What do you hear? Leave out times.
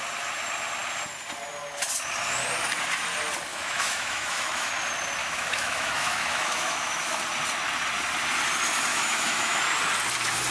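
Ural six-wheel-drive trial truck's engine working hard under load as it crawls over rocks.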